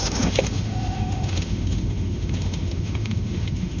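Live shrimp and small fish flicking and jumping in a woven cane basket, giving light scattered ticks and crackling, with a couple of sharper clicks near the start, over a low steady rumble.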